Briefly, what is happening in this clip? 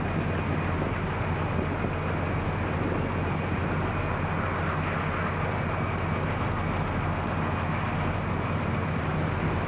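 AgustaWestland AW119 Koala single-engine helicopter approaching to land.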